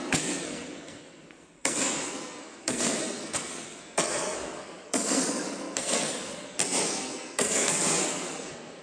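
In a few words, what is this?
kick paddle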